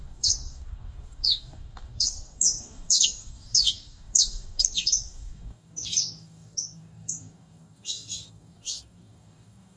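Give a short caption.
Saffron finch (Sicalis flaveola) singing: phrases of rapid, short, high-pitched chirping notes separated by brief pauses.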